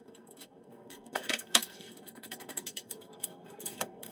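Light metallic clicks and clinks as small bolts and a thin sheet-metal ceiling-fan pan are handled, with a sharper knock a little under two seconds in.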